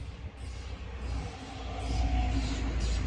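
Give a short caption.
Train running on the rails: a loud rumble of wheels and running gear with steady whining tones.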